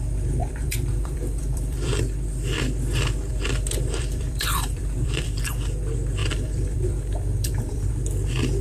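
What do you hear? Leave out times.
Close-up chewing and crunching of mouthfuls of powdery freezer frost, in irregular crisp crackles, with a few louder bites mixed in.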